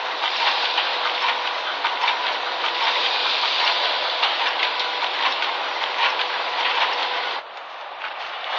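Flour-mill machinery clattering, a dense rattle of rapid ticks over a steady hum. Near the end it cuts off abruptly to a quieter crackle.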